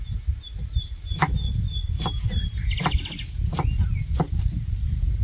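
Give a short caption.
Kitchen knife chopping green bell peppers on a thick wooden chopping block.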